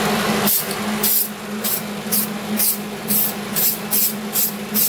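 Krylon aerosol spray-paint can sprayed in short hissing bursts, about two a second, onto freshly welded steel plate and square tube. The bursts start just under a second in.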